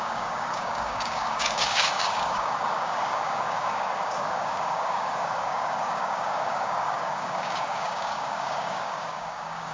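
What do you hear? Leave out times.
Footsteps crunching in dry leaf litter in a few short runs.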